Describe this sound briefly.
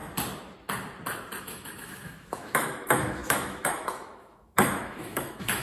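A plastic table tennis ball bounced rapidly on a racket: several runs of quick pings separated by short pauses.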